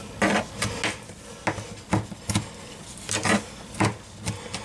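Small paring knife chopping capers on a plastic cutting board: a dozen or so irregular knocks of the blade against the board.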